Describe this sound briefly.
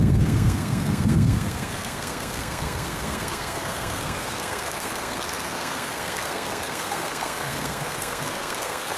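Steady heavy rain falling, a dense even hiss.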